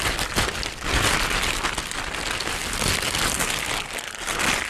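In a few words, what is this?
plastic wrapping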